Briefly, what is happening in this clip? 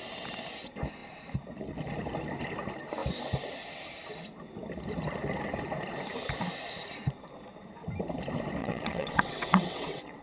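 A scuba diver breathing through a regulator underwater.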